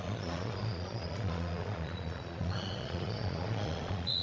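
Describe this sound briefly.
Basketball game in a gym: the ball bouncing, short high sneaker squeaks on the court, and voices echoing in the hall.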